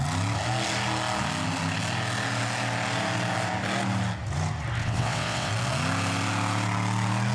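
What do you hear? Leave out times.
Monster truck engines revving hard during a side-by-side race, the pitch climbing and falling back again and again as the throttle is stabbed and released.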